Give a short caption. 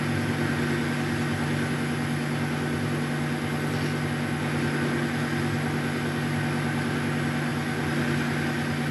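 1972 Weiler Matador SV lathe running steadily at 600 rpm with a carbide insert under power feed, taking a 0.75 mm deep cut along the outer diameter of a 22 mm bar. It makes an even machine hum with a few constant tones.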